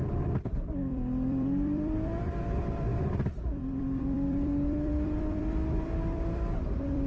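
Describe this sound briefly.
1.5JZ-swapped turbocharged inline-six in a BMW E46 M3, heard from inside the cabin.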